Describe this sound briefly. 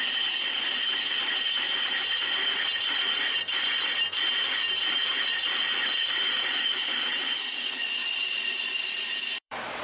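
Brake drum lathe turning a rusted, pitted brake drum, the cutting bit skimming the friction surface with a steady high-pitched ringing squeal over the machine's running noise.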